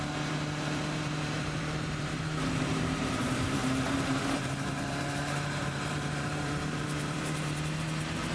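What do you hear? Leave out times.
Kawasaki Ninja sportbike engine running at a steady cruise, with wind and road noise from riding at highway speed.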